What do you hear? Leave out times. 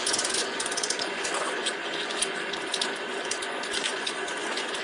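Small plastic clicks and rattles as hands handle an RC truck's chassis parts, wiring and connectors.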